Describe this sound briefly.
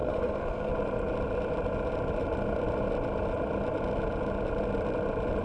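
Motorcycle engine running steadily while riding along at road speed, its engine freshly overhauled.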